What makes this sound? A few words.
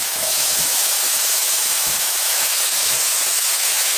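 frying pan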